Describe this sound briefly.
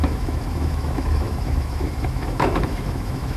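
A few sharp knocks or clinks.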